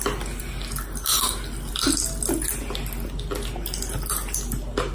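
Popping candy crackling in a mouth, with chewing sounds: scattered sharp little pops, the loudest about a second in.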